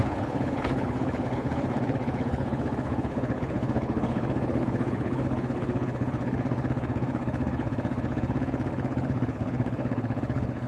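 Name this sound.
motorcycle engine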